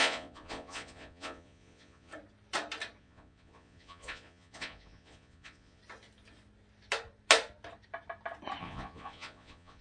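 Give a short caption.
A thin sheet-metal motherboard I/O shield being pressed by hand into the rear opening of a PC case: irregular clicks and taps as its edges and springy tabs meet the case.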